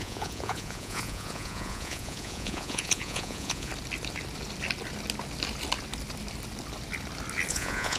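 A flock of mallards feeding on the ground, giving soft quacks, with many short ticks of their bills pecking at food on pavement. The calls are a little stronger near the end.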